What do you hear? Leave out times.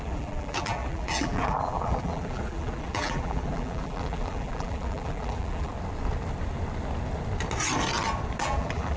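Metal ladle stirring cooked biryani rice in a large metal pot, with scattered scrapes and knocks of the ladle against the pot.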